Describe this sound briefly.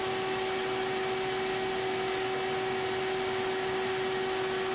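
CAPSpray HVLP turbine sprayer running steadily, a high multi-pitched whine over a rushing hiss of air driven through the hose to the Titan Maxum II spray gun.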